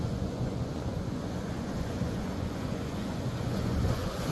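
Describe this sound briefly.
Ocean surf breaking and foamy water rushing in over the sand and along a concrete seawall, with wind buffeting the microphone.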